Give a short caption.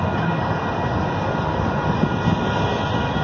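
Wind rumbling on the microphone over road traffic noise as the crossing clears.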